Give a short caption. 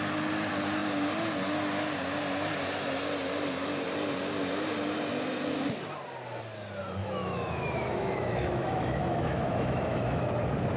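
Super stock diesel pulling truck's engine running flat out under load down the track.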